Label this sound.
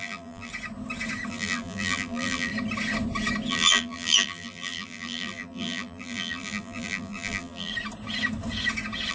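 falcon chick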